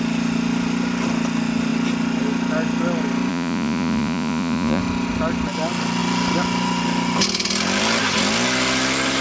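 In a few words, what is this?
ice auger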